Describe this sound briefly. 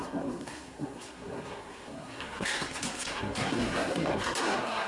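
Indistinct voices talking in an indoor cricket net hall, with several sharp knocks and thuds among them.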